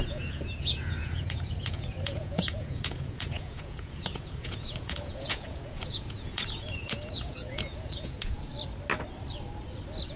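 Spring-loaded side cutters snipping the excess component leads off a soldered circuit board: about a dozen sharp, irregularly spaced snips.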